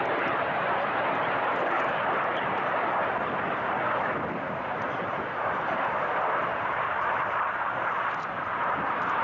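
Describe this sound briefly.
Jet noise from the Red Arrows' BAE Hawk T1 jets and their Adour turbofan engines as they fly their display: a continuous loud rushing.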